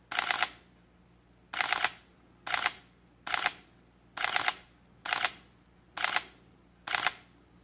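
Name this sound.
camera shutter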